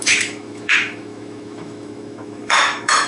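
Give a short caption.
Eggs tapped on the rim of a bowl and their shells cracked open.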